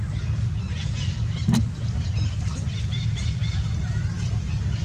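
Outdoor ambience of many short high chirping calls over a steady low rumble, with one sharp knock about one and a half seconds in.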